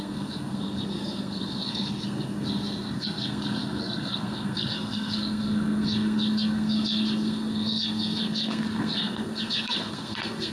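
Many small birds chirping and twittering, with a faint steady low hum underneath that grows slightly louder midway. A couple of sharp clicks sound near the end.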